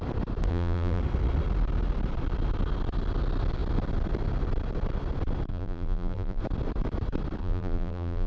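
Wind rushing over the microphone, mixed with the steady hum of a motor scooter and its tyres at highway speed, about 100 km/h.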